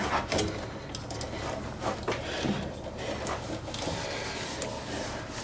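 A few faint clicks and handling noises as a start relay is pushed back onto a refrigerator compressor's terminals, in about the first half second, then low room tone.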